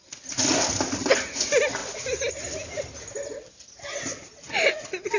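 Young girls' voices calling out loudly without clear words, in two spells with a short lull between.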